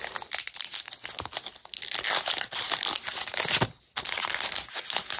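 Foil wrapper of a Pokémon booster pack crinkling and tearing as it is opened by hand, in irregular crackles, the loudest about two seconds in, with a brief total dropout about four seconds in.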